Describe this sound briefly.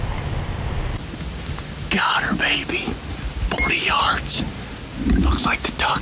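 A man whispering in short phrases.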